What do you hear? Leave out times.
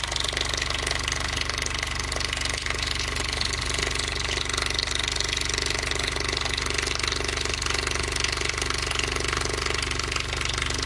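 A subwoofer playing a steady, unbroken low tone to shake a thin stream of water from a garden hose running past its cone. The water splatters with a hiss over the drone.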